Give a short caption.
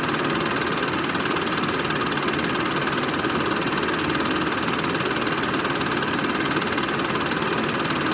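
Home-movie film projector running, its motor and film mechanism making one even, unbroken mechanical noise.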